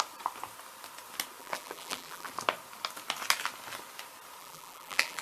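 A sheet of paper handled and rubbed by hand on a paint-covered gel plate, giving off irregular crinkles and small crackles.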